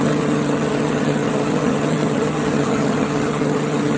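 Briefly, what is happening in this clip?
Engine and propeller of a powered-paraglider trike running steadily in flight: a loud, constant drone with a strong unchanging hum, with no change in engine speed.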